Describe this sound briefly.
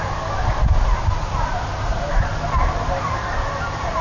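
A pack of hounds baying in the distance: many short, overlapping cries scattered through the whole stretch, slowly getting fainter.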